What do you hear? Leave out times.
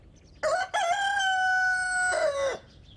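Roosters crowing.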